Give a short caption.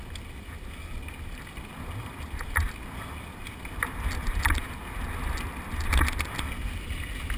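Mountain bike ridden over a rough dirt singletrack, heard from a helmet-mounted camera: tyres on dirt with a low rumble, broken by irregular knocks and rattles as the bike hits bumps.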